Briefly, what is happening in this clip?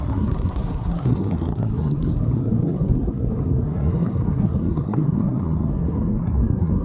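Steady wind rush buffeting the microphone of a helmet-mounted camera as an e-bike rides along at speed.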